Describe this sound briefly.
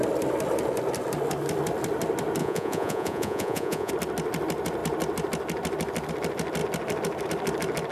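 Old washing machine's series motor running steadily, spinning the drum with a fast, even rattle.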